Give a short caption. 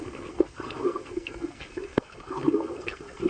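Water sloshing and gurgling around a camera filmed underwater, an uneven churning with scattered small clicks.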